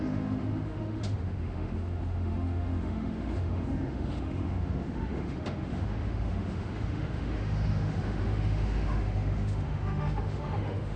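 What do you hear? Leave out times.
Road traffic, with a heavy vehicle's engine such as a bus running steadily under the scattered voices of a crowd on the pavement.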